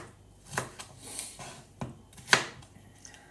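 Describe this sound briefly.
Kitchen knife slicing through a yellow bell pepper, each stroke ending in a sharp knock of the blade on the cutting surface, about seven knocks at an uneven pace.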